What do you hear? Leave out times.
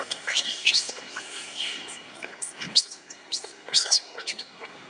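Newborn macaque crying: a rapid run of short, shrill, high-pitched squeals and screeches with brief pauses.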